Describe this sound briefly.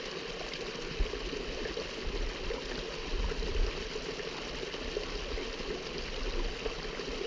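Small moorland stream trickling and gurgling over rocks, with a water bottle held under the surface to fill.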